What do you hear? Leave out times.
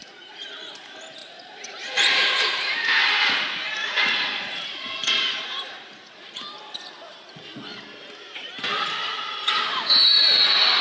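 Game sounds from a basketball court in a large hall: a ball bouncing on the hardwood and sneakers squeaking, with players and bench voices calling out.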